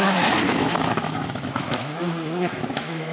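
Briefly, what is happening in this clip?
Rally car engines at full throttle, pitch rising and dropping repeatedly through gear changes, with tyre and loose-surface noise as the cars go past.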